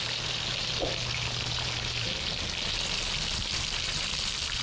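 Milkfish (bangus) steaks frying in a pan of hot oil: a steady sizzle full of small crackles, with one sharper pop about a second in.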